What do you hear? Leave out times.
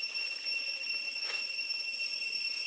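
A steady high-pitched whine that holds one pitch.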